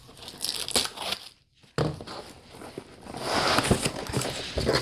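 A box cutter slicing the packing tape on a cardboard box, then the cardboard flaps being pulled open, scraping and rustling, with a brief gap about one and a half seconds in.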